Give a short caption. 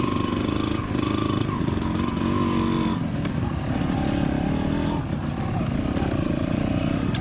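Small dirt bike engines running on a trail ride.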